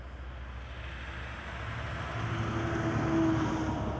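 A vehicle passing: a low rumble and rising hiss that grow louder to a peak about three seconds in, then begin to fade. A faint high insect trill runs through it.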